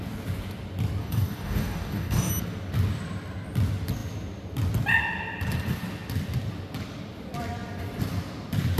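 Thumps and thuds from an indoor volleyball game on a wooden sports-hall floor, from players' footsteps and the ball, with one sharper smack just before the end. Short calls from players come about halfway through and again a couple of seconds later.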